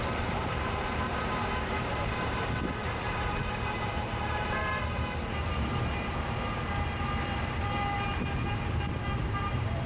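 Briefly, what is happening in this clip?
Road traffic passing on a highway: a steady rumble of engines and tyres.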